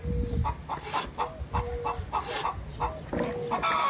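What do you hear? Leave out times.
Chickens clucking in quick, repeated short calls, with a few louder calls standing out.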